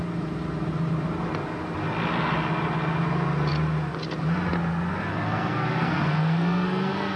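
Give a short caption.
Range Rover engine running steadily while driving through deep snow.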